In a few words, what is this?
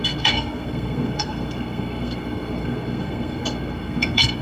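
cutlery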